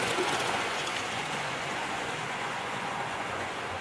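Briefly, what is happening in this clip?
Model railway locomotive running on its track.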